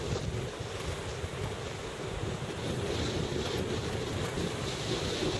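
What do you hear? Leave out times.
Wind buffeting the microphone on a small boat at sea, over the steady run of the boat's engine and the wash of waves.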